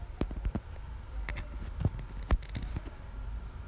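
Scissors cutting through sequin fabric on a tabletop: a scattering of sharp clicks and snips, the loudest about two and a half seconds in.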